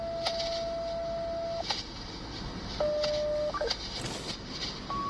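Two-tone sequential paging tones from a scanner radio, heard inside a moving car over steady road noise. A steady tone holds until about one and a half seconds in, a short lower tone follows, and a higher tone starts near the end. These are county dispatch tones for the tornado siren test.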